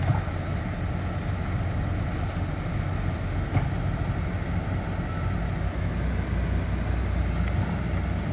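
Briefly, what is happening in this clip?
Diesel engines of a crawler pile-driving rig and surrounding site machinery running steadily.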